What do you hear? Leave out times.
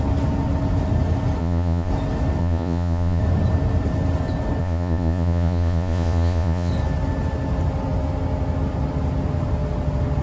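Scania L94UB single-decker bus heard from inside the passenger cabin at cruising speed: a steady low engine and road rumble with the whine of its ZF automatic gearbox.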